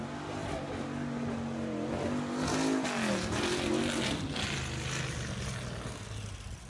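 Lola T70 Spyder's V8 engine driving past. The engine note grows louder up to about three seconds in, dips in pitch as the car passes, then fades away.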